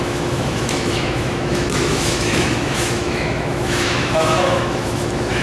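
Steady room hum under the scuffing and shifting of two bodies grappling on foam mats, with short rustling bursts and a brief voice sound from a grappler about four seconds in.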